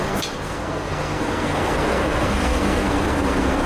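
A steady mechanical drone with a low hum, swelling louder about two seconds in, with one short click near the start.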